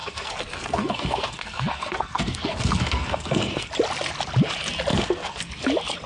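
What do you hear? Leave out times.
Water splashing and dripping right around a fishing kayak: an irregular run of small plops and splashes.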